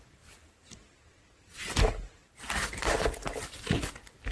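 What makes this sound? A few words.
slime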